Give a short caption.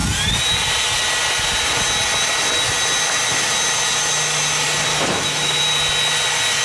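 Small electric motor of a Spin-It-Off magnet wand spinning its magnets to strip magnetite from a gold pan, with a steady whine.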